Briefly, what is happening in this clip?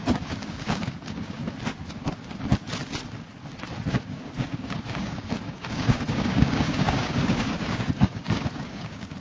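Rushing water of a canyon waterfall sliding down rock, with crackling wind noise on the microphone.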